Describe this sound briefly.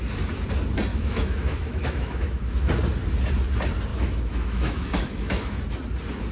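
Freight train rolling steadily past, with a deep rumble and a constant clatter of wheels over the rail joints.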